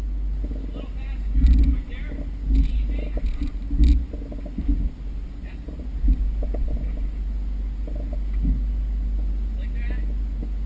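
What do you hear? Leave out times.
Mercedes G320 off-roader crawling slowly over rough ground: a steady low engine and drivetrain rumble.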